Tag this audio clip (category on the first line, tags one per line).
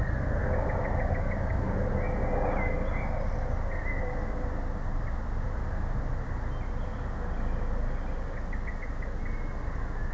Soundscapes > Nature
nature
raspberry-pi
soundscape